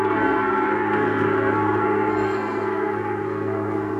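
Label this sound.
gong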